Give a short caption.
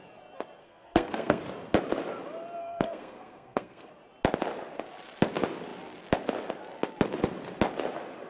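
Aerial fireworks going off in quick succession.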